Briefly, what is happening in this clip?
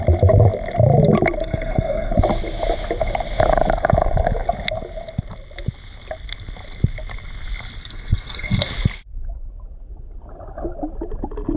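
Muffled underwater sound picked up by a submerged action camera: water movement and crackling.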